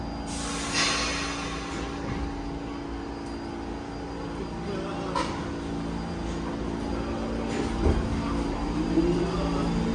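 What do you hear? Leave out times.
R46 subway train pulling away from a standstill.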